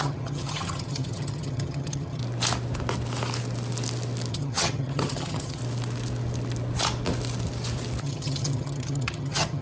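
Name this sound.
slime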